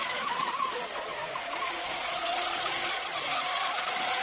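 Several radio-controlled racing hydroplanes running flat out across the water, their motors giving a high, steady whine that wavers slightly in pitch.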